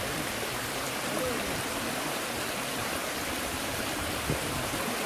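Steady rushing of running water from a stream or river flowing.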